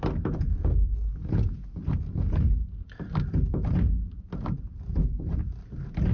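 VW Beetle shift lever being worked by hand through the gears, a series of irregular clunks and knocks as it moves between gears, with the shift linkage clamp loosened for adjustment.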